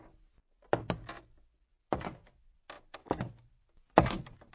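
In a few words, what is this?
footsteps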